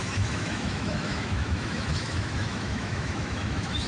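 CSX freight train rolling past, its cars making a steady low rumble on the rails.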